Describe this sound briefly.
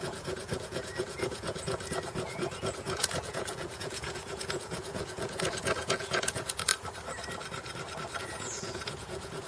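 A stone flake sawing back and forth across a deer antler, a continuous scraping rasp of quick short strokes as it cuts a groove to sever the antler.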